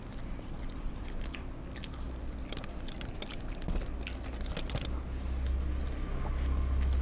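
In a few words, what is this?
chewing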